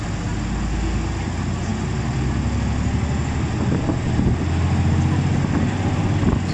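Keio city bus's engine running, heard from inside the passenger cabin as a steady low drone that grows louder over the first few seconds as the bus gathers speed.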